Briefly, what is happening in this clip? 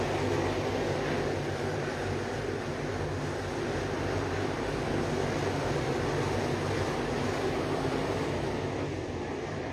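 Pack of dirt late model race cars with Chevrolet 604 crate small-block V8 engines racing together around a dirt oval, a steady, loud, continuous engine din.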